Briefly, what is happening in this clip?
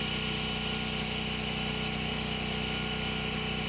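Small engine running steadily at a constant speed, an even hum that does not change.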